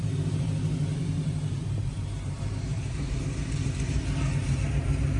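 A classic Ford Mustang fastback's engine runs with a deep, steady low rumble as the car rolls slowly past at crawling speed.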